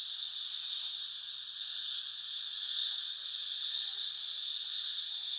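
Steady, loud hiss of steam venting from a steam locomotive's open cylinder drain cocks as the engine moves along.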